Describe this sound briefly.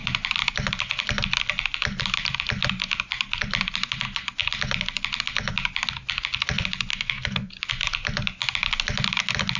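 Continuous typing on a Cannonkeys Reverie 65% top-mount metal mechanical keyboard fitted with stock, unlubed Cannonkeys Anubis tactile switches: a steady run of keystrokes with a few brief pauses. The reviewer hears it as flat and hollow, with case ping from metal touching metal that the soft foam does not stop, and with slight ticking from the stock switches.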